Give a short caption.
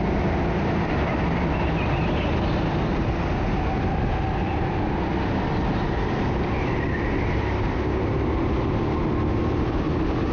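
Sodi SR4 rental kart's 13 hp four-stroke engine running at racing speed, heard onboard.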